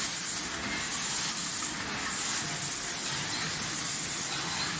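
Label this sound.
packaging machine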